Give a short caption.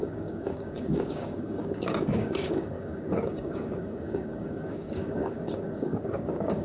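Crunching bites and chewing of hard, brittle pieces of terracotta clay shard and white chalk-like sticks, close to the microphone.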